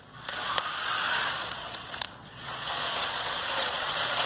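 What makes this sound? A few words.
RC car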